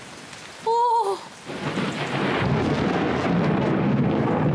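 Steady rain, then about two seconds in a long roll of thunder sets in and keeps rumbling loudly under the rain.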